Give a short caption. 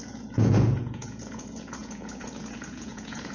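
Thick blended carrot-and-melon drink poured from a glass blender jar into a metal mesh strainer.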